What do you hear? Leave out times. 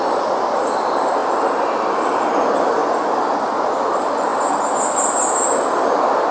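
Calm outdoor ambience: a steady soft hiss of background noise.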